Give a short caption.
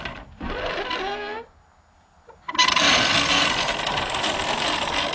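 A heavy roll of roofing underlayment in a metal carrier being dragged up a ramp of wooden boards, scraping and rattling against the wood.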